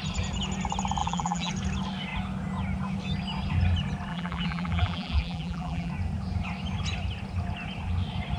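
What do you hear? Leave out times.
Wild birds calling at dawn.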